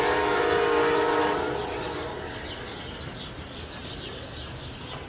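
Multi-chime locomotive horn on a departing Amtrak passenger train, one blast of about two seconds and another starting near the end, over the low rumble of the train pulling away.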